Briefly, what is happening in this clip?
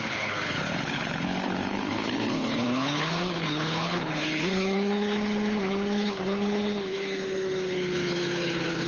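Dirt bike engine running under way, its pitch rising with the throttle and falling off again several times.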